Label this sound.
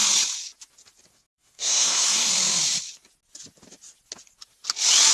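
electric drill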